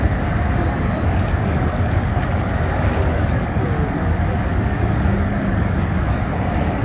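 Steady low vehicle rumble with faint voices in the background.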